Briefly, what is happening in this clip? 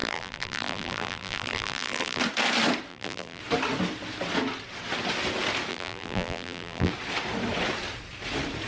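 Plastic packaging crinkling and rustling as it is pulled off a drum tom by hand.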